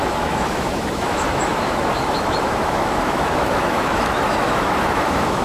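Steady rushing outdoor background noise with a faint steady hum, and faint high calls of small birds: a few short ticks, then a quick run of three or four notes about one and a half seconds in.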